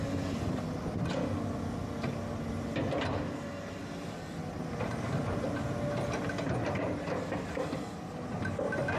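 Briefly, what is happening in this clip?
Excavator running steadily while it levels fill soil.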